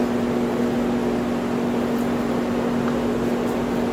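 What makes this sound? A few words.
toy crossing gate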